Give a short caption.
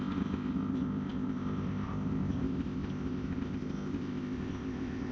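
Briggs & Stratton LO206 single-cylinder four-stroke kart engine running at racing speed, heard close up. Its pitch climbs and falls over and over.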